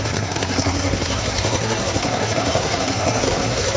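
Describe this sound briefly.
Ford 2000 row-crop tractor's engine idling steadily.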